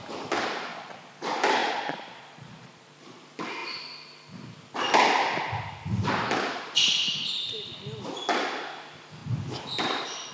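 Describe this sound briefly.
Squash rally: the ball is struck by rackets and smacks off the court walls in a string of sharp, irregular hits, each with a short echo. Shoes squeak on the wooden floor in between the hits.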